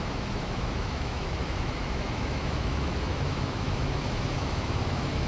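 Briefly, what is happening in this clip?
Heavy rain falling in a steady downpour, a dense even hiss.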